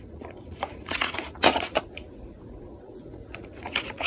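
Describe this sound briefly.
A clear plastic tub of mini peanut butter cups being handled: scattered light clicks, taps and crinkles of plastic as the candies are picked out, with quiet stretches between.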